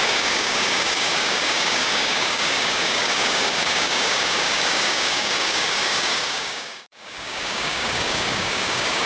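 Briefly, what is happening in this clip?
Waterfall's steady rush of falling water.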